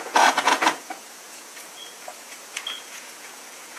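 Paper pages of a Bible being leafed through: a short burst of rustling and flicking about half a second in, then faint scattered ticks.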